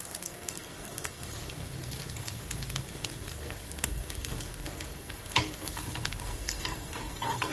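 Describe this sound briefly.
Dosa frying in ghee on a hot nonstick tawa over a high flame, sizzling steadily.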